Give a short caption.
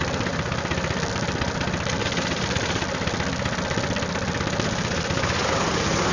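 Small engine idling steadily.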